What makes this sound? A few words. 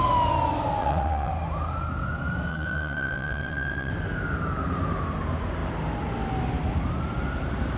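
siren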